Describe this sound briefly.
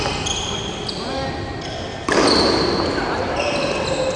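Badminton doubles rally in a large, echoing gym hall: sharp racket hits on the shuttlecock and many short, high squeaks of court shoes on the wooden floor, with voices in the background.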